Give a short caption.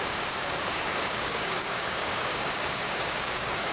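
Rain pouring steadily during a thunderstorm, a constant even hiss with no pauses.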